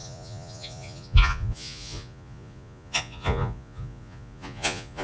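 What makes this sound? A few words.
gas stove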